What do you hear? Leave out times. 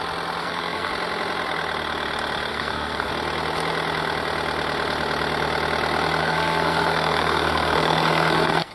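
GAZ Sobol 4x4 van's engine running at low revs, about 1000–1200 rpm in low range, as it crawls through deep snow. It grows steadily louder as the van comes closer.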